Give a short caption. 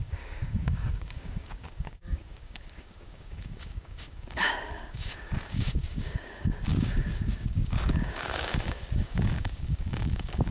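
Irregular crunching and scraping in snow.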